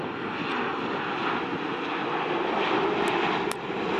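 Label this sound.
jet airliner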